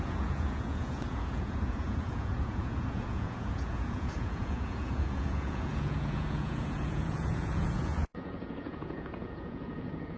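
Loud steady outdoor rumble with a low hum. About eight and a half seconds in it cuts off abruptly to a quieter steady drone from a helicopter flying overhead with a slung water bucket.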